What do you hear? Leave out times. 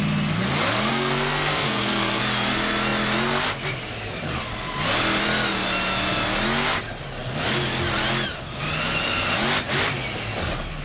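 A 1,500-horsepower mega truck engine revving hard, its pitch rising and falling again and again.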